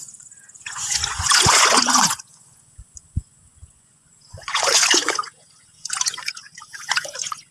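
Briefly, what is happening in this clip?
Hands splashing and sloshing in shallow, muddy water as flat stones are lifted and turned over, in several short bursts with quiet gaps between.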